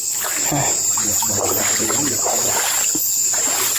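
Water sloshing and splashing in irregular bursts over a steady high drone of night insects such as crickets.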